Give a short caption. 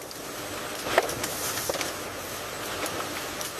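Processing-line machinery running.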